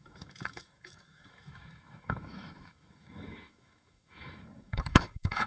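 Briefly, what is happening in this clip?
Handling noises on a plastic fishing kayak: faint scrapes and rustles.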